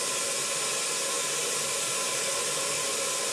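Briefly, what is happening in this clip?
Steady hiss of rushing compressed air with a faint whistle in it, unbroken.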